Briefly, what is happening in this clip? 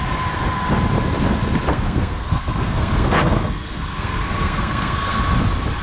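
Wind buffeting the microphone of a moving motorcycle.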